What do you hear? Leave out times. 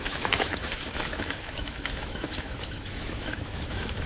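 Mountain bike rolling down a rooty dirt trail.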